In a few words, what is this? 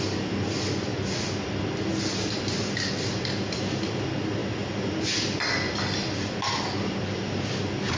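spray can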